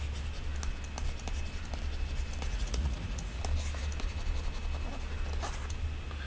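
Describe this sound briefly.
Stylus scratching and tapping on a pen tablet in a run of quick, irregular handwriting strokes, over a steady low electrical hum.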